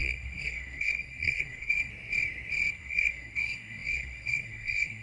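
A cricket chirping in an even, steady rhythm of about two to three chirps a second, each chirp a short high-pitched note.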